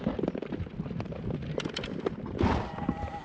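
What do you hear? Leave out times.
Goat kids eating whole corn and soybeans at feed tubs: a dense run of crunching and small knocks, with hooves shuffling and stepping on the dirt among the herd.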